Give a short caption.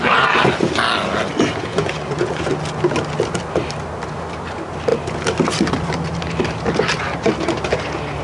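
Puppies playing on a wooden deck: paws and claws pattering and clicking on the boards.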